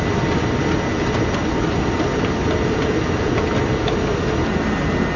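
Steady noise of an MV-22B Osprey tiltrotor's engines and rotors, heard inside the cargo cabin with the rear ramp open, with a thin steady whine running through it.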